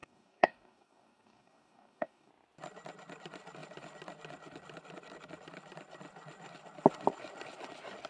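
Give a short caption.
Wire whisk beating batter in a stainless steel mixing bowl: a fast run of clinking and swishing as the wires strike the metal. It comes in three long spells with short pauses between, broken by a few single sharp clinks against the bowl.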